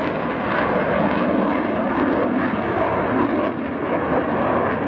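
Fighter jet flying its display overhead: a steady rush of jet engine noise.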